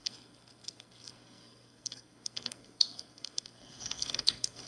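Plastic wrapper of a Warheads sour candy crinkling and crackling in the fingers as it is unwrapped: scattered small crackles and clicks, busiest near the end.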